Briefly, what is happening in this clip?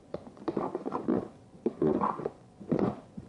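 A spoon stirring and folding a creamy fruit salad in a plastic tub.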